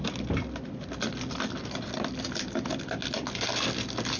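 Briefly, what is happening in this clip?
Foil trading-card pack wrappers being torn open and crinkled.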